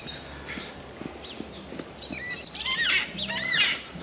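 Large parrots calling as they fly over: a run of arching calls that starts about halfway through and grows louder toward the end.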